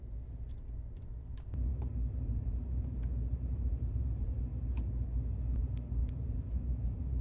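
Desoldering a capacitor from a circuit board with a soldering iron and copper desoldering braid: scattered light clicks and taps of the tools on the board over a steady low hum.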